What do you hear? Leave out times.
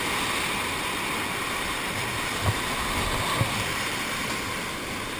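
Whitewater rushing and churning around a kayak playing in the hole at the foot of a rapid, a steady wash of water noise broken by a few short low thumps.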